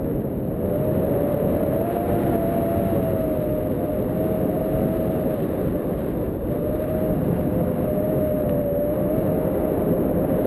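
Wind rushing over the action camera's microphone in paraglider flight, a loud, steady rumble, with a faint tone under it that wavers slightly in pitch.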